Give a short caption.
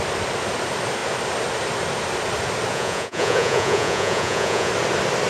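Mountain river rushing over rocks and small rapids.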